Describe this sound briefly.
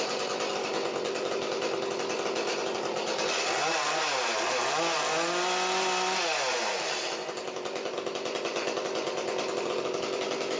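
Petrol two-stroke chainsaw running steadily and revved up and down several times.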